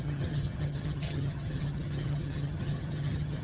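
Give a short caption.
A seaplane's piston engine and propeller running, heard from inside the cabin.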